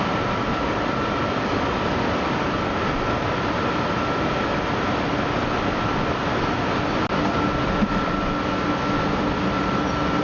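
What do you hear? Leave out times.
Tea-processing factory machinery running: a steady, loud mechanical din with a constant whine over it.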